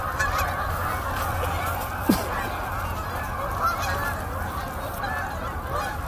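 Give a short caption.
A large flock of Canada geese honking nonstop, many calls overlapping into one dense din.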